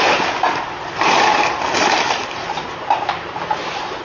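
Crumpled packing paper rustling and crinkling as a heavy toy truck is pulled out of a cardboard box, loudest in the middle, with a few light clicks.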